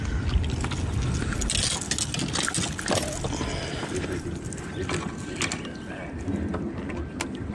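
Scattered clicks and small knocks from a spinning rod and reel being handled, over a low rumble of wind on the microphone in the first couple of seconds.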